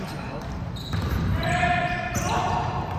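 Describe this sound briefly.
A basketball bouncing and being dribbled on a wooden gym floor in an echoing sports hall, repeated knocks throughout. Players' voices call out over the play.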